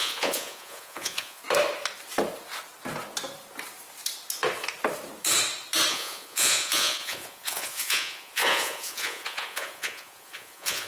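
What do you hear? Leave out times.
Irregular sharp metal clinks and knocks of hand tools and parts being handled, some louder than others, with short quiet gaps between them.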